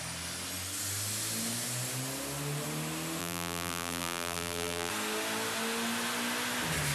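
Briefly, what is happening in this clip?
Turbocharged VW 1.8-litre four-cylinder on a chassis dyno doing a pull under load.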